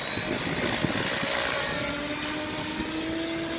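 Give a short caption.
Compass eXo electric radio-controlled helicopter spooling up its rotor and lifting off into a hover: the motor's whine rises in pitch and the rotor sound grows steadily louder.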